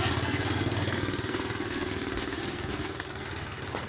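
A motorcycle engine running with a steady low hum, fading away as it moves off.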